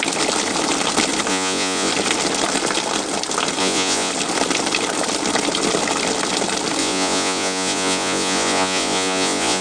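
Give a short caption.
Heavy rain falling steadily: a dense, even hiss made of many small drop hits.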